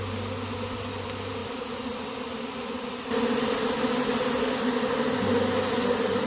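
Many honeybees buzzing in flight around a hive, a steady dense hum that gets louder about three seconds in.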